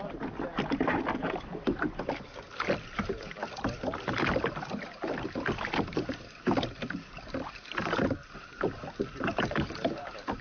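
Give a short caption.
Water slapping and splashing irregularly against the hull of a drifting Sea-Doo Fish Pro jet ski, with splashes from a hooked yellowtail snapper being reeled in at the surface beside it.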